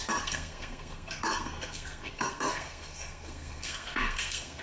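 Knives and forks clinking and scraping against dinner plates as two people cut and eat their food, in about half a dozen short, sharp clinks at irregular intervals.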